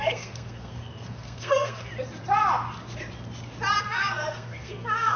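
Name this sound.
plastic bat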